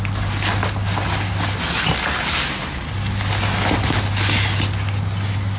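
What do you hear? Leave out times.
A few scattered clicks from a Dell laptop's touchpad.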